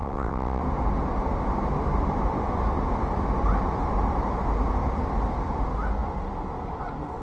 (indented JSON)
{
  "title": "Horseshoe Bridge, Thames Path, Reading, UK - Tibetan Railings, Trains and Gas",
  "date": "2019-06-09 16:28:00",
  "description": "This is the second recording session I've had here and this time realised that the railings surrounding the gas pipes had a lovely sonic quality and so 'played them with my knuckle, as life carried on around.... Sony M10 with built in mics.",
  "latitude": "51.46",
  "longitude": "-0.95",
  "altitude": "39",
  "timezone": "Europe/London"
}